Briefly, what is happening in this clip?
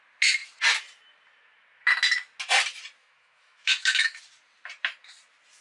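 Hand saw cutting through a 12 mm Douglas-fir laminated panel: about a dozen short rasping strokes in irregular groups of one to three, with brief pauses between.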